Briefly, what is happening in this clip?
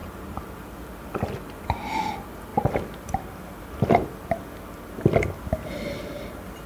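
A person drinking beer from a glass in close-miked gulps.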